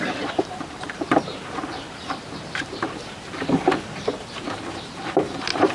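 Scattered short animal calls and light knocks, with a sharp knock a little over four and a half seconds in and another just after as a Border Collie puppy paws at a plastic bowl.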